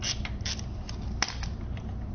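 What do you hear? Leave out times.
Hand ratchet clicking in quick irregular runs as a bolt of the AC compressor bracket is wound out, over a steady low hum.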